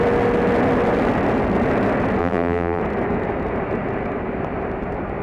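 Sport bike at highway speed, heard from the rider's helmet: wind rushing over the microphone with the engine running beneath it. A steady engine tone fades out about a second in, and the whole sound gradually gets quieter.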